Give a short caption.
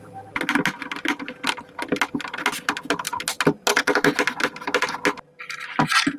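Light 3D-printed plastic airplane parts being handled and fitted together by hand: irregular clicks, taps and scraping of plastic on plastic, in clusters with short pauses.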